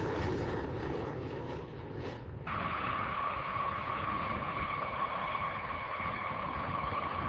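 F-16 fighter jet running at full power with its afterburner lit, a loud rushing noise that swells and fades several times. A little under two and a half seconds in it cuts sharply to the steady whine of B-52 bombers' jet engines on the runway: one high, unchanging tone over a low rumble.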